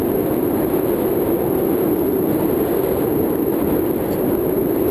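Loud, steady wind rushing over the camera microphone in paragliding flight, an even low rumble with no breaks.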